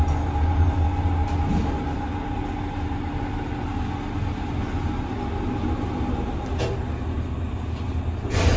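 Passenger elevator car in motion: a low rumble of the ride with a steady drive whine. The whine stops with a click about three-quarters of the way through, and a short burst of noise follows near the end.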